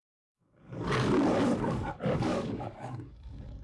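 The MGM trademark lion roar. After a short silence a lion roars loudly about a second in, breaks off briefly, roars a second time, then fainter rumbling dies away near the end.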